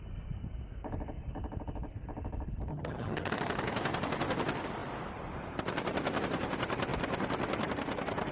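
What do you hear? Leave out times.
Attack helicopter's rotor and engine running with a steady beat.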